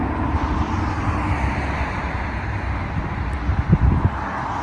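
Steady outdoor traffic noise from passing and idling cars, with wind rumbling on the microphone and a few low wind buffets about four seconds in.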